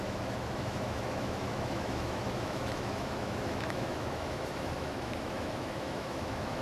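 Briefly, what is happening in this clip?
Heard inside a Hino Selega HD coach driving through heavy rain: a steady hiss of rain and tyre spray over the drone of the diesel engine.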